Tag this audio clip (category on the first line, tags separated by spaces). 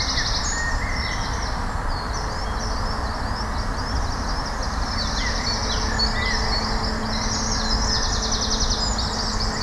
Soundscapes > Nature
soundscape nature meadow alice-holt-forest phenological-recording natural-soundscape raspberry-pi field-recording